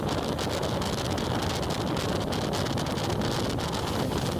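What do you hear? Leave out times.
Steady wind buffeting the microphone of a moving motorcycle, over the motorcycle's running and road noise.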